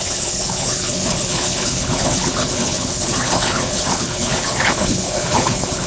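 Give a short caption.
CNC plasma cutter torch hissing steadily as it cuts 3/16-inch steel plate: the arc and compressed-air jet.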